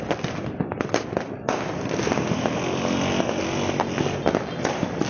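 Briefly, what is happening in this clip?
Many fireworks and firecrackers going off at once: a dense, unbroken stream of overlapping pops, bangs and crackle with no pause.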